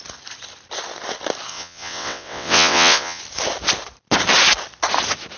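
Handling noise close to a phone's microphone: irregular loud rustling and rubbing as the phone is moved about, with a sudden, brief cut to silence about four seconds in.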